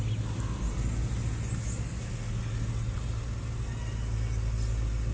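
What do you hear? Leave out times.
Stray cat meowing a few times with long gaps.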